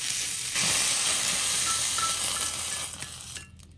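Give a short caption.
Cucumber slices sizzling as they are quickly stir-fried with chopsticks in a hot rectangular cast-iron pan.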